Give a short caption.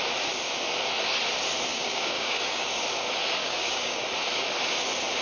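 Hand-held gas blowtorch flame hissing steadily as it heats magnesium turnings on a block of dry ice until they ignite.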